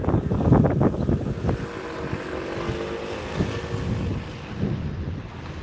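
Wind buffeting the microphone, then an engine passing by with a steady hum from about two seconds in until about five seconds in, its pitch sinking slightly as it goes.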